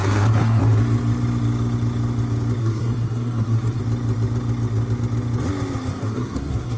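Snowmobile two-stroke engine with a Straightline Performance lightweight aftermarket muffler, just started and running at a steady fast idle. There is a small blip about six seconds in, then the idle eases lower. The muffler has a different tone but is only 2, maybe 3 decibels louder than stock.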